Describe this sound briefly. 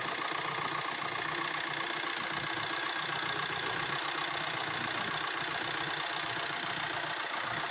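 Maruti Suzuki Swift's diesel engine idling steadily with an even clatter, running after a new timing chain set was fitted to cure its misfire.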